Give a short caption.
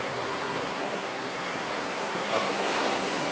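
Ocean surf breaking and washing over rocks along the shore.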